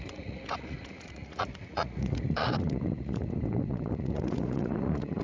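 Hot air balloon's propane burner firing in a long, steady roar that starts a little over one and a half seconds in, after a few short sharp sounds.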